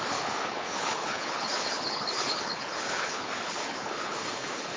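Outdoor ambience with a steady faint hiss and soft swishing steps through grass, and a short run of high bird chirps about two seconds in.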